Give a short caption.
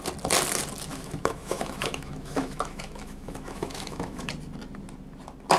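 Plastic shrink wrap on a cardboard booster-bundle box being cut with scissors and peeled off.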